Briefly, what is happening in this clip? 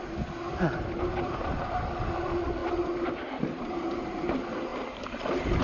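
Trek Slash mountain bike riding down a dirt trail: wind rushing over the microphone, tyres rolling on dirt, and sharp knocks from the bike over bumps.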